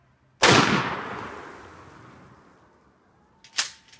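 A single gunshot from a long gun about half a second in, its echo dying away over about two and a half seconds, then two short sharp clacks near the end.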